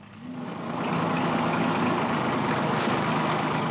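Farm tractor engine running steadily, growing louder over the first second and easing off slightly near the end.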